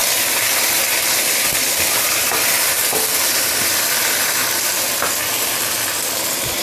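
Turmeric-coated fish frying in oil on banana leaves in a non-stick wok, a steady sizzle, with about four sharp taps of a steel spatula against the wok as the fish is flipped.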